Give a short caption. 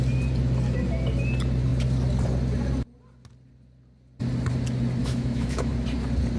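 Outdoor basketball court sound of a pickup game: players' voices calling out now and then and occasional knocks of the ball, over a steady low mechanical hum.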